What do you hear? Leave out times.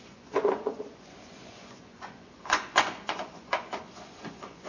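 Scattered light clicks and rattles of a car hood latch and its mounting bolts being handled and set in place by hand on the radiator support, at irregular intervals.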